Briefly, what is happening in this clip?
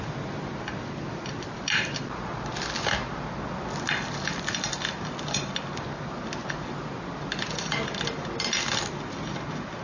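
Metal butter knife spreading thick ricotta cheese on slices of bread, pressed down firmly: faint scattered scrapes and light clicks of the knife against the bread and plate.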